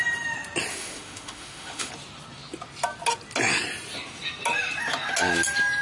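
A rooster crowing twice, one held call at the start and another near the end. Between the calls come sharp metallic clicks of pliers turning a drum brake's shoe hold-down spring retainer.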